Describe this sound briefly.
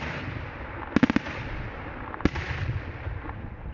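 Daytime aerial fireworks shells bursting overhead.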